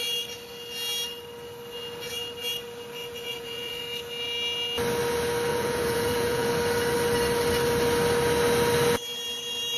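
CNC router spindle running at a steady high whine while a quarter-inch downcut bit cuts the outline of a tray through a wooden board. The cutting noise becomes suddenly louder and harsher from about four and a half seconds in, then drops back just before the end.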